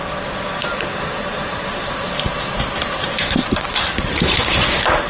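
A mobile phone being handled while its camera is used: a run of small clicks and knocks from fingers and keys, with one sharper click about four and a half seconds in, over a steady low hum.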